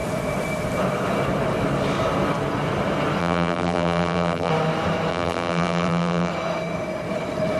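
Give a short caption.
Vintage electric trams (Trondheim's 1942 and 1958 city cars and a 1955 Gråkallbanen car) rolling past one after another on street track.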